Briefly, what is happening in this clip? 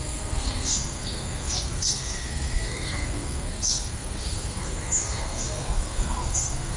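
Countryside ambience.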